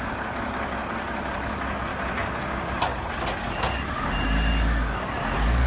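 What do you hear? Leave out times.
Komatsu WA380 wheel loader's six-cylinder diesel engine idling steadily.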